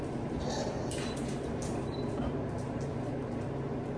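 Ceiling-mounted electric shop heater running with a steady low hum from its fan, with a few light clicks near the middle.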